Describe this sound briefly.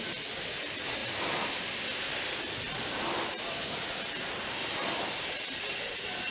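Glass-bottle rinser-filler-capper triblock on a beer bottling line running: a steady hiss of spray and air over a faint, regular machine clatter.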